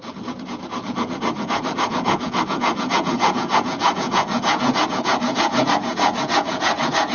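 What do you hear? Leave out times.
A Bahco 244 handsaw cutting off a timber rafter foot in fast, even strokes.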